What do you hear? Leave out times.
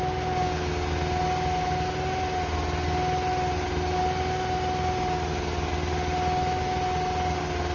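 Yağmur YET 510 patpat (two-wheel tractor) engine running steadily under way, heard from the driver's seat, with a steady whine over its low rumble.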